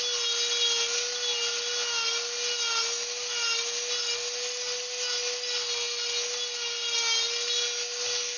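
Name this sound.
rotary tool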